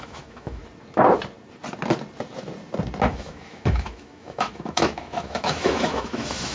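Cardboard shipping box handled on a table: a few knocks and scrapes as it is tipped over and laid flat, the loudest about half a second in and a dull thud near the middle, then rustling cardboard as the lid is lifted open.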